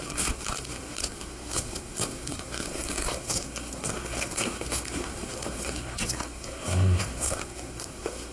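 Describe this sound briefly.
Close-miked chewing of a salt-grilled whiteleg shrimp eaten shell-on, with irregular sharp crunches of the soft shell.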